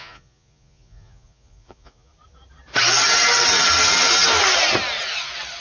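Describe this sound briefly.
An electric power tool working wood in two bursts.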